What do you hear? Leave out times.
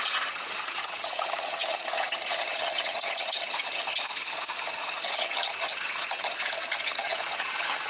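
Wine trickling and dripping from a soaked plaster-bandage sculpture into a plaster goblet: a steady fizzing, crackling patter of liquid with many small drop ticks.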